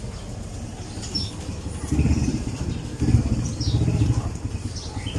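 An engine running with a rapid low pulse, growing louder about two seconds in. A few brief, faint high bird chirps sound over it.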